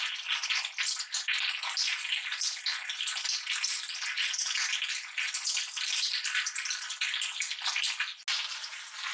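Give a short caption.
Pollock, potatoes and shishito peppers in a spicy red sauce sizzling in an oiled frying pan.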